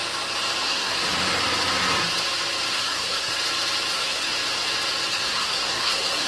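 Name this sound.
crossing bell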